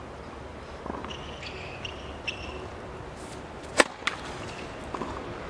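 Tennis serve: a single sharp crack of the racket striking the ball about four seconds in, followed a fraction of a second later by a fainter knock. Before it come a few soft taps of the ball being bounced on the hard court.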